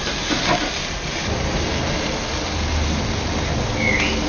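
Onion bacon burgers sizzling steadily on the grill grate of a kamado grill over open flame. Two short high chirps sound near the end.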